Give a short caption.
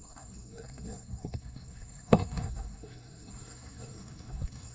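Wooden dugout canoes being paddled through flooded forest: paddle strokes in the water and a few sharp knocks of wood on wood.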